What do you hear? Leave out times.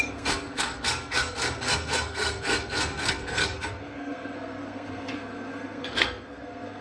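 Hammer striking steel.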